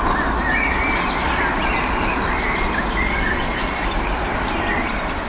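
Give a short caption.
Many birds chirping and singing all around, short calls overlapping throughout, over a steady low rumble.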